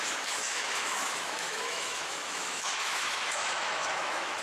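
Ice hockey play in a rink: a steady hiss of skates on the ice with a few sharp stick-and-puck clicks, and faint shouting voices.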